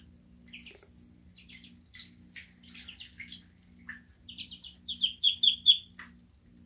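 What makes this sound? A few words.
duckling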